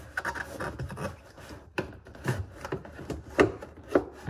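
A new pleated air filter rubbing and scraping as it is slid by hand into a BMW X5's plastic air filter housing, with several sharp knocks as it catches and settles, the loudest a little past halfway through.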